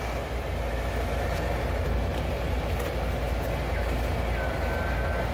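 Steady low rumble from a running gas furnace, heard while a new 16x25x1 pleated filter is slid into its slot. A faint thin squeak comes in about three and a half seconds in and holds for about a second and a half.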